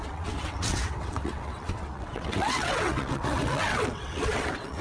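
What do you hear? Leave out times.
Zip on the canvas of a camper van's pop-top roof being pulled, with the fabric rustling.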